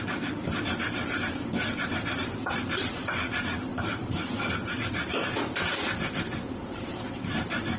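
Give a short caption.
Intermittent scraping and rubbing of a utensil against a wooden mortar bowl, with a handful of sharp knocks and taps spread through.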